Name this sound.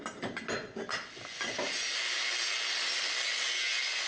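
metal bracket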